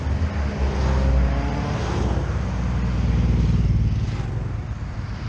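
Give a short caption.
Motorcycle engines running on the move, a steady low rumble with the revs rising and falling several times as the bike accelerates and shifts.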